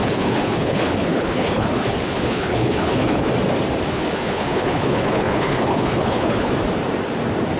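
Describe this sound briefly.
Sea waves breaking on a beach and washing up the shore.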